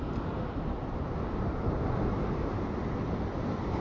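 Surf washing and breaking over a rock ledge, a steady wash of noise with wind rumbling on the microphone.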